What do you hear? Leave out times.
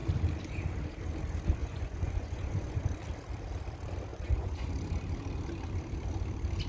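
Steady low rumble of wind on the microphone and bicycle tyres rolling on a paved path while riding, with a few faint clicks.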